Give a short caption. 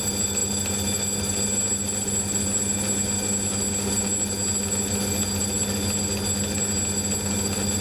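Electric rotary vacuum pump running with a steady hum while it draws the air out of a bell jar, the electric bell inside ringing only faintly because the air is mostly gone.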